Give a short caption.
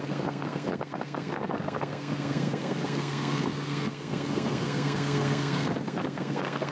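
1954 Evinrude Fleetwin 7.5 hp two-cylinder two-stroke outboard motor running steadily at cruising speed, pushing a small inflatable dinghy, with wind buffeting the microphone.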